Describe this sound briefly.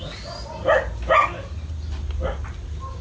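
A dog barking in the background: a few short, separate barks over a steady low hum.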